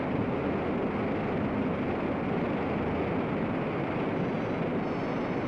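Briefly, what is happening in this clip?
Water deluge gushing from the flame pit of a rocket static test stand, a steady heavy rush of water.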